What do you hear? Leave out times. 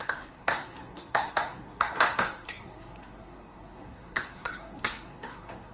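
Forks and mussel shells clinking against plates and bowls during a meal of mussels.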